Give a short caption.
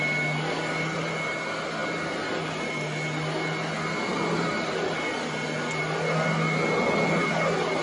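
Royal commercial upright vacuum cleaner running as it is pushed back and forth over carpet: a continuous motor hum with a steady high whine.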